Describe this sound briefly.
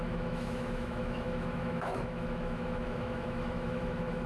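Hand dishwashing at a kitchen sink.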